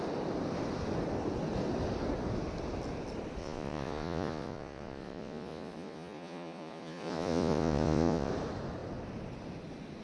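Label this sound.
surf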